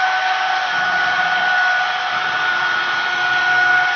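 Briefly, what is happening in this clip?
H0 model of an ÖBB class 1116 Taurus electric locomotive running with a Nusser sound decoder: a steady electric whine over a rushing hiss, its pitch sinking slightly.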